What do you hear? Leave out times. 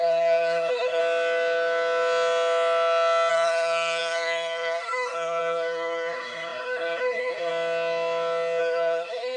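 ACA Allertor 125 outdoor warning siren sounding its steady alert signal: a loud, unwavering chord-like tone that holds one pitch. It swells and fades gently as the siren's horn rotates.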